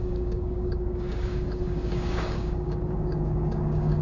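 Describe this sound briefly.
Car cabin sound of a stopped Volkswagen Tiguan: a low steady rumble and hum.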